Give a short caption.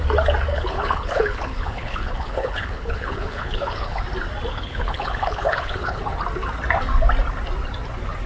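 Shallow, clear spring-fed stream flowing and gurgling over its stony bed, a steady babble of small trickles.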